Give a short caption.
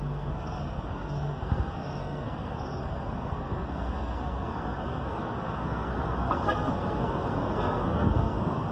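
Street traffic noise, a steady outdoor hum of passing vehicles.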